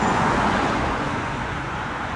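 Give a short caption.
Road traffic: a steady wash of passing vehicles, several of them swelling up and fading away in turn.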